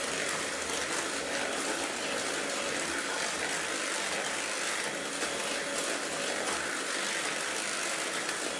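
Electric hand mixer running steadily at an even speed, its twin beaters whirring through a bowl of butter, sugar and egg batter.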